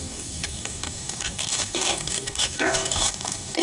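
Metal cookware being handled: a utensil clinks and scrapes against a steel pot or bowl in a string of sharp knocks, each leaving a short metallic ring. The knocks come more often and more loudly through the second half. A steady hiss runs underneath.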